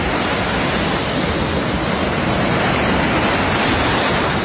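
Shallow surf washing up on a sandy beach: a steady rush of waves.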